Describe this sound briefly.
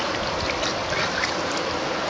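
Steady rush of water at a rocky shoreline, with wind buffeting the microphone and scattered faint clicks.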